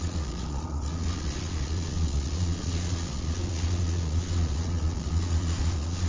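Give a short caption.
Gas burner of a hot-air balloon thermal inflator running steadily under its metal chimney: a low rumble with an even hiss as hot air fills a mylar model balloon.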